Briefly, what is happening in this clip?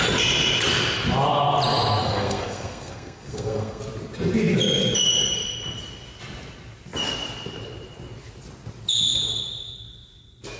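Badminton rally: rackets striking a shuttlecock in a series of sharp hits, with sports shoes squeaking on the wooden hall floor and echoing in the large hall.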